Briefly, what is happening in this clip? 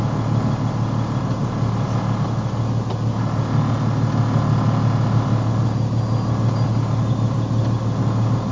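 Box truck's engine idling with a steady low hum, heard from inside the cab as the truck sits and creeps forward at walking pace.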